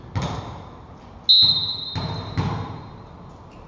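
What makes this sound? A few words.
whistle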